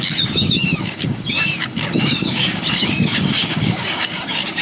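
A flock of silver gulls calling: many short, squawking cries from different birds, overlapping one after another.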